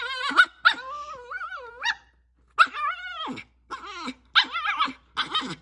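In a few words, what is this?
dog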